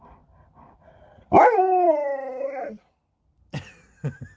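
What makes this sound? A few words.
dog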